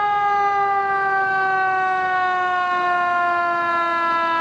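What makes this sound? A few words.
siren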